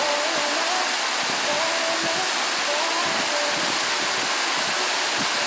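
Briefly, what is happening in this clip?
Steady rushing of a waterfall, an even hiss that neither rises nor falls.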